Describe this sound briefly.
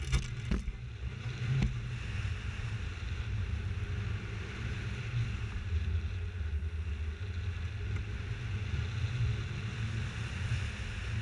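Wind rushing over the microphone of a camera mounted on a hang glider in flight.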